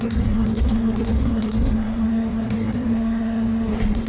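Computer mouse clicking about six times, each click a quick press-and-release pair, as texture tags are selected and deleted. A faint steady low hum runs underneath.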